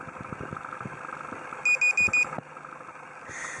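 Nokia 1100 mobile phone's alarm going off: a quick run of four short high beeps about halfway through.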